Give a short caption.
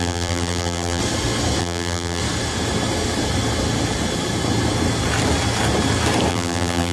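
Cordless drill spinning a flexible dryer-vent brush rod inside the lint-clogged duct, a steady whir with the rod rattling in the pipe.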